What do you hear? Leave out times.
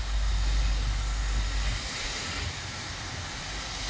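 Two coupled Class 156 diesel multiple units running with a steady low rumble.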